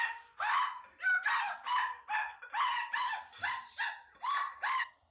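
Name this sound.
yelps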